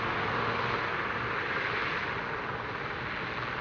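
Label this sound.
turboprop airliner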